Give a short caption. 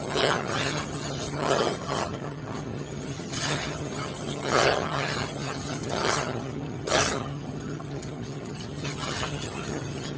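Dry red dirt crumbled by hand onto a metal plate: a steady gritty rubbing and trickling of grains.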